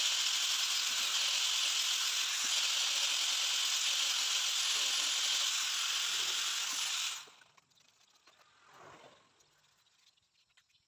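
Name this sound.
power sander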